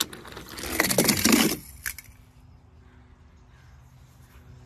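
Diecast toy car sliding down a plastic play slide: a few light clicks, then a scraping rush of about a second, loudest just before it stops.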